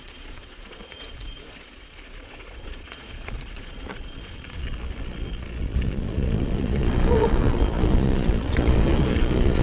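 Wind buffeting the microphone and tyre rumble from a mountain bike descending a dirt trail, with scattered light clicks and rattles early on. The rumble grows much louder about five and a half seconds in as the bike picks up speed.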